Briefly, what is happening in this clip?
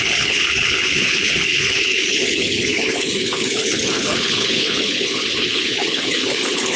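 Chicken deep-frying in a karahi of hot oil: a loud, steady sizzle.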